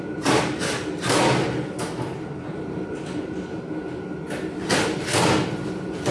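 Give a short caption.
Sharp metallic knocks and clanks from a steel Kobalt tool cabinet's panels being handled while its screws are tightened down, coming in four pairs spread through, over a steady low hum.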